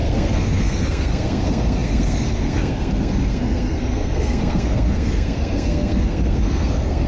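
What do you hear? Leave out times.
Freight train of autorack cars passing close by: steady loud running noise of steel wheels on the rails.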